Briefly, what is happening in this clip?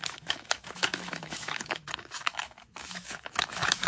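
Hands crinkling and tearing at a white paper packing wrapper from a toy box: a continuous run of irregular crackling rustles.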